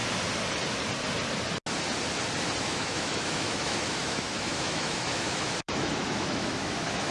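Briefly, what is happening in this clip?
Krka waterfalls' cascades rushing.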